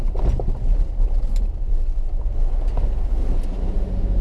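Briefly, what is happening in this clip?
Four-wheel-drive vehicle's engine running at low speed, heard from inside the cab, with scattered knocks and rattles as it jolts over rough, wet ground.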